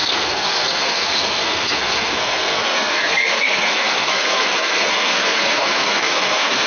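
Steady rush of running water from a stream, with a few short bird chirps over it in the first half.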